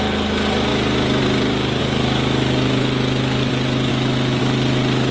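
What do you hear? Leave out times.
Woodland Mills HM130 Max portable bandsaw mill running.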